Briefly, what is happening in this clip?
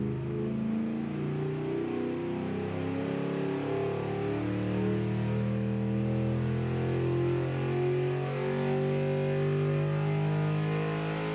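LS3 V8 with its stock intake manifold, long-tube headers and a 102 mm throttle body, running under load on an engine dynamometer in a dyno pull from about 3,000 to over 6,000 rpm. It is loud and continuous.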